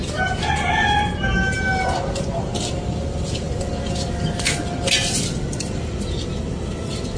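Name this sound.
rooster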